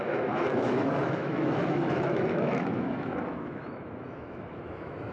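Loud rushing jet noise from a Belgian F-16's Pratt & Whitney F100 turbofan as the jet flies a display pass. It is loudest over the first three seconds and then fades.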